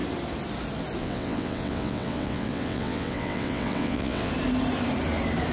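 Compressed-air spray gun hissing steadily as it sprays lacquer onto carved wooden furniture, over a low steady hum.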